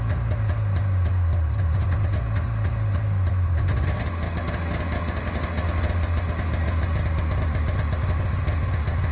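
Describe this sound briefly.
Cold start of a 1994 Polaris Indy 440 snowmobile's two-stroke engine.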